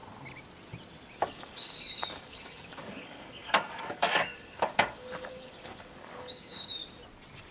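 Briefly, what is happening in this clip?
Light clicks and rustles of packets being handled, with two short bird chirps.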